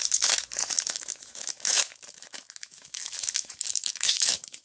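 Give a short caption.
Foil wrapper of a Magic Origins booster pack crinkling and tearing as it is pulled open by hand, in irregular crackles.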